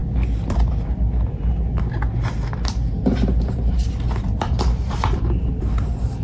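Plastic binder pocket pages and card sleeves rustling faintly, with scattered soft clicks as photocards are handled and slid into the pockets.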